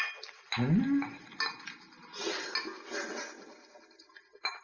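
Spoon clinking and scraping against a ceramic plate as the last leftovers are scooped and slurped up, in several sharp clicks with a stretch of slurping in the middle. A brief rising hum from the eater about a second in.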